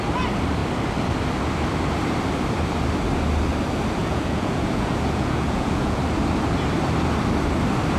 頭城鎮外澳里, Yilan County - On the coast
On the coast, Sound of the waves, Very hot weather
Zoom H6+ Rode NT4